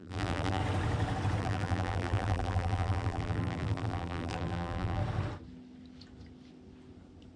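A boat motor running steadily for about five seconds, starting abruptly about half a second in and cutting off suddenly; a much fainter steady hum follows.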